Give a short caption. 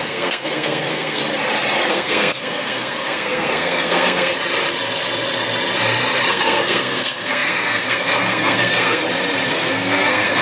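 Metalworking shop machinery running steadily.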